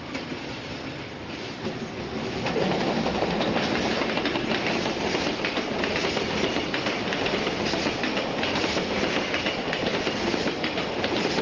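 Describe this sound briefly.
Freight train of container wagons rolling past close by, the wheels clattering steadily over the rail joints.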